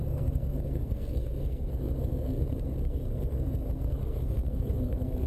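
Vehicle driving on a sandy dirt road, heard from inside the cabin: a steady low rumble of engine and tyres on the gravel.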